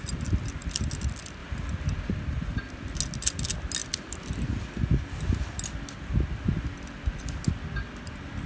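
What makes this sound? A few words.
bracelets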